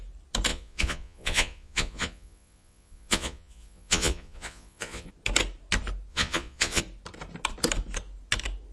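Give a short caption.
Woodpecker pecking at wood: runs of rapid, irregular taps, with brief pauses between the runs.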